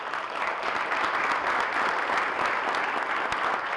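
Audience applauding: many hands clapping at once, loud and steady.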